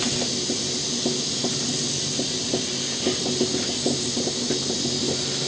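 Pancake batter sizzling on a hot Blackstone griddle: a steady hiss with many small pops and crackles scattered throughout.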